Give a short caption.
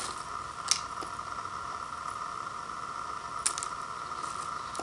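Fingers poking through dry instant ramen noodles and dried wontons in a paper bowl: a few faint crisp crackles.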